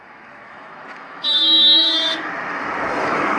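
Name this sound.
car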